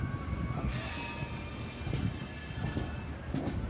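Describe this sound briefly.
Passenger coach wheels rolling over the track as an Indian Railways express train arrives at a station, heard from the coach doorway.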